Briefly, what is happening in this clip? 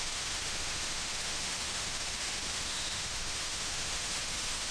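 Loud, steady rush of a waterfall plunging into a gorge.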